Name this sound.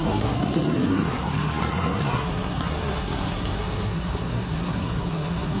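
UTV engine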